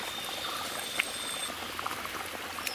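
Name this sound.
simmering curry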